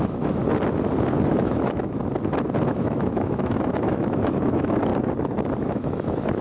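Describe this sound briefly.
Strong onshore wind buffeting the camera microphone: a loud, continuous rushing noise that flutters with the gusts.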